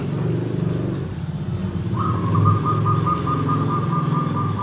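Audio played from a phone through a homemade cardboard Bluetooth speaker built on a PAM8403 amplifier kit: a low rumbling sound, with a rapid beeping tone of about four to five beeps a second joining about two seconds in.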